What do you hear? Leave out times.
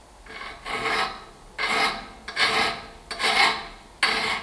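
Hand file rasping over a cast-metal part of a Bilstein car jack held in a vise.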